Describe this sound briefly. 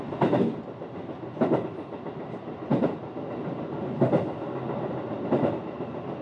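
Running noise heard from inside a JR Nara Line rapid train: a steady rumble with irregular clatter of the wheels over rail joints for the first two-thirds.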